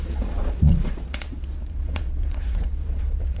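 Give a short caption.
A snakeskin cowboy boot being worked on over a socked foot: scattered clicks, creaks and rustles.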